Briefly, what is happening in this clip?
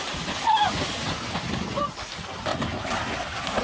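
Water splashing and churning as swimmers hit and thrash through a pool.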